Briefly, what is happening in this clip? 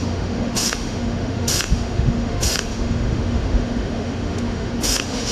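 Cold welding machine spot-welding with 0.8 mm stainless steel filler wire, filling a scratch defect one spot at a time.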